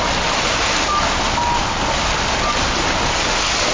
Osaka, Nakanoshima district, one of the northern bridges - water splashes
water splashing on the concrete walls of the canal accompanied by the sounds of pedestrian lights.
近畿 (Kinki Region), 日本 (Japan), 31 March 2013